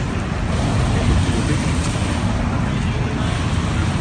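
Steady outdoor ballpark ambience between pitches: a low, even rumble with faint crowd murmur and no distinct strike.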